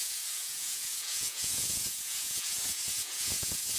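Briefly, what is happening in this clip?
Chief commercial steam cleaner blowing a continuous jet of steam from its hand wand against a car wheel: a loud, steady hiss.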